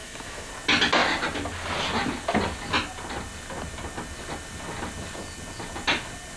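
Potter's wheel being turned by foot, with irregular knocks, clicks and scrapes, a busy cluster about half a second in and one more sharp knock near the end.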